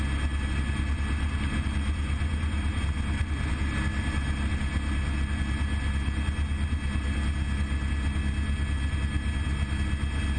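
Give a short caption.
Eurocopter AS350 B3 single-turbine helicopter in steady forward flight, heard inside the cockpit: a loud, constant low drone of rotor and engine with several thin steady whines above it.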